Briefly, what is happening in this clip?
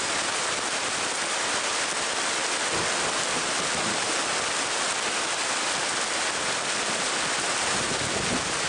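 Heavy rain falling steadily, with thunder rumbling several times.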